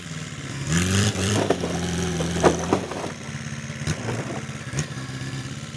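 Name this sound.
tractor engine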